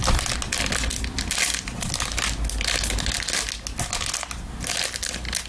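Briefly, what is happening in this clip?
Foil trading-card pack wrappers crinkling and rustling as they are handled and slit open with a knife: a dense, irregular run of crackles and tearing sounds.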